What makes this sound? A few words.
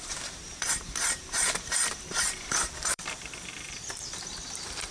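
leaves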